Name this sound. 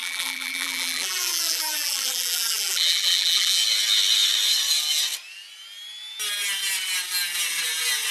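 rotary tool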